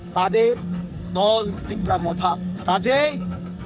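A man's voice speaking in short phrases over a steady low hum.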